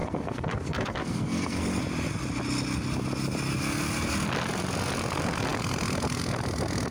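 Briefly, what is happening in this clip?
CFMoto CForce 550 ATV's single-cylinder engine running as the quad drives past and away, with wind buffeting the microphone.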